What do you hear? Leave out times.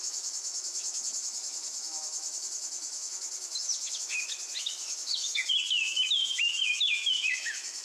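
A steady high insect chorus.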